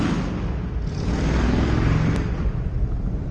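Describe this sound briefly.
Wind buffeting a bicycle-mounted action camera's microphone while riding, over a heavy low rumble from the road.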